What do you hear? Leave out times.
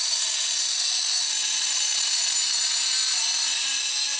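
Angle grinder with a cut-off wheel cutting through a steel saw blade clamped in a vise: a loud, steady high screech of the wheel in the metal over the motor's whine.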